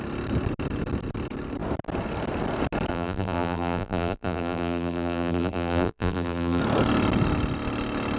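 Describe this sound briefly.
SPS longtail mud motor's small single-cylinder Honda-clone engine, fitted with an aftermarket exhaust header, running steadily as it pushes the boat along.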